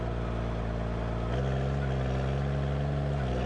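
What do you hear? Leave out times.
Case MX135 tractor's six-cylinder diesel engine running under way, heard close to its exhaust stack.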